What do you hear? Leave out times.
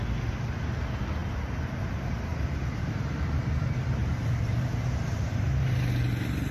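Road traffic of heavy trucks running and passing close by, a continuous low rumble that swells and eases slightly as vehicles go past.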